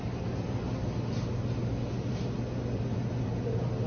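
Steady room tone inside a shop: a constant low hum under an even hiss, with no distinct events.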